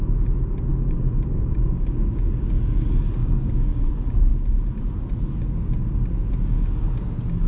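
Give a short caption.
Steady low road and tyre rumble of a BMW 220d xDrive Gran Coupe driving on the highway at cruising speed.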